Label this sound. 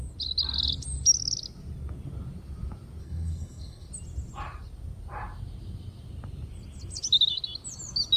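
birds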